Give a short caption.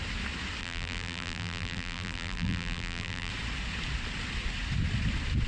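Water splashing down a stepped stone cascade into a pool: a steady rushing patter.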